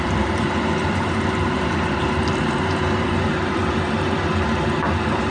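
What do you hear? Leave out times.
Chicken and pork pieces simmering and sizzling in their juices in a stainless pot, a steady bubbling hiss with scattered sharp pops and clicks, over a steady low hum.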